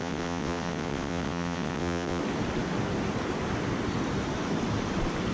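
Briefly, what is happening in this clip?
Steady rush of flowing river water, with a few faint clicks scattered through it.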